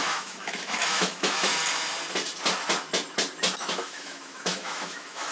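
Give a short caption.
Brass oil lamp parts being handled: irregular knocks and clinks of metal on metal and on the table.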